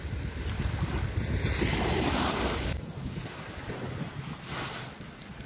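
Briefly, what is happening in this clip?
Small sea waves washing around waders in shallow water, with wind buffeting the microphone.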